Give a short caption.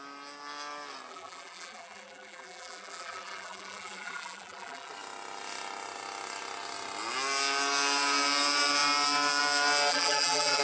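Evolution 20GX2 twin-cylinder two-stroke gas engine with a 15x6 propeller, powering an RC airplane in flight.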